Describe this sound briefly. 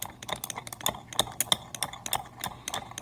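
Glass stirring rod clicking rapidly and irregularly against the inside of a glass test tube while stirring.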